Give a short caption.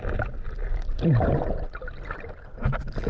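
Water sloshing and gurgling with irregular knocks and clatter, as from someone moving and handling gear in shallow river water.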